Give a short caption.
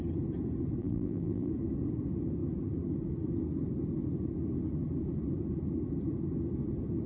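Steady cabin noise inside a Boeing 737-800 in flight: the low rumble of its CFM56-7B turbofan engines and the airflow over the fuselage, heard from a window seat, with a faint high steady whine.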